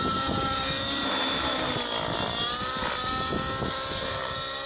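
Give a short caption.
Radio-controlled Trex 700 helicopter flying 3D aerobatics, its rotor whine rising and falling in pitch over and over as it manoeuvres.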